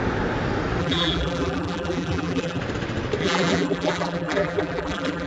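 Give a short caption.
Street traffic noise.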